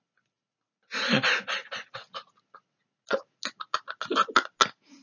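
A man's mock sobbing: a long breathy wail about a second in, then a string of short, choppy sobs and gasps, with two sharp clicks near the end.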